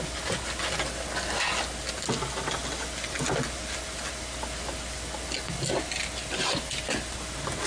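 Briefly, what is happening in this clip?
Hands handling and opening sealed Topps Triple Threads card boxes: scattered soft taps, clicks and crinkles of cardboard and plastic shrink wrap being picked at and torn.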